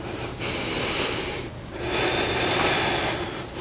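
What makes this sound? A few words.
breathing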